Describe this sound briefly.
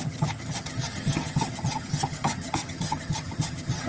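Hand screwdriver turning case screws into a plastic timing-light housing: many small irregular clicks and scraping sounds, over a low steady hum.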